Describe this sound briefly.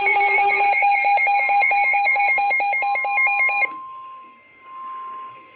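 Several Midland weather radios sounding their alert alarms together for a severe thunderstorm warning.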